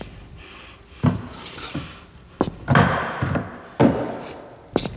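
Slow footsteps of boots on a hard floor, about one step a second, each a dull thud.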